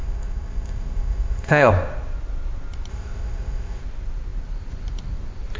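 A handful of faint, sharp clicks from the computer input device driving a drawing program as pen tools are picked, some coming in close pairs, over a low steady hum.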